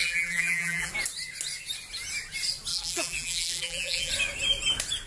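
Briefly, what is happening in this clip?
Many caged cucak hijau (greater green leafbirds) singing at once in a contest, a dense chorus of overlapping high chirps, warbles and fast trills.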